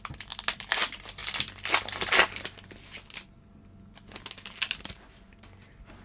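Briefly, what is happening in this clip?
Foil trading-card pack wrapper crinkling and crumpling as it is torn open.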